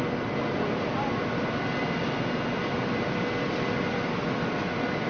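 Steady machinery hum and ventilation noise in a car assembly plant, with a few faint steady whining tones over an even background rush and no distinct individual events.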